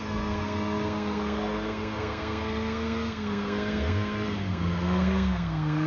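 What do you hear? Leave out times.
Car engine held at steady high revs while the rear tyres spin in a smoky burnout.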